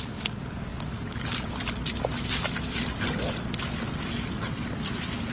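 Feet splashing and sloshing through shallow muddy water, a quick irregular run of wet splashy steps, over a steady low rumble.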